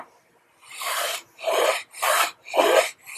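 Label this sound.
hand plane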